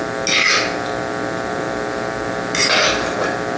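A metal utensil scraping sautéed onions out of a nonstick frying pan, two short scrapes, about half a second in and again near three seconds in. A steady electrical hum runs underneath.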